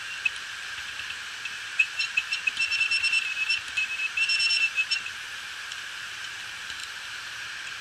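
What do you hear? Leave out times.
Seagate Barracuda 7200.11 hard drive running with its cover off: a steady spindle whir.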